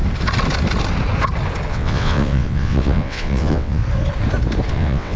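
Wind rumbling on the camera microphone as a downhill mountain bike rides fast down a dirt trail. Knobby tyres roll over packed dirt, and the bike gives off a steady scatter of clicks and rattles, busiest in the first few seconds.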